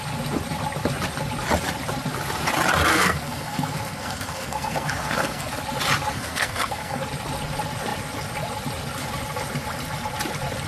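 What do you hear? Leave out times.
Wet cement mortar being worked with a plastering float.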